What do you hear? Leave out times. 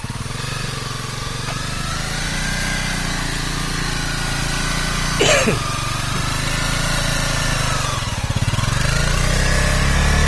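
A small sport motorcycle's engine runs at low speed through slow turns, its pitch rising and falling as the throttle opens and closes.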